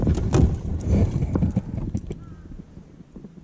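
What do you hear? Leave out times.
Knocks, thumps and clicks of a largemouth bass and gear being handled on the deck of a bass boat.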